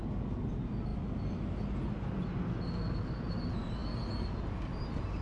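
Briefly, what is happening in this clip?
Diesel-hauled passenger train of stainless-steel cars giving a steady low rumble.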